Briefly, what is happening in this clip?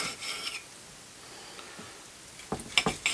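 Steak knife sawing through a grilled steak on a plate, the blade scraping on the plate, with a fork holding the meat.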